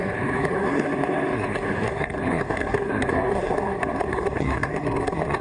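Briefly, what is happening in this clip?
1979 Kawasaki Invader 440 snowmobile's two-stroke engine running under way, loud and steady, its pitch rising and falling several times with the throttle.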